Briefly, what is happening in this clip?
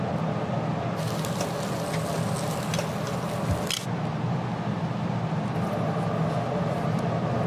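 Steady low machine hum.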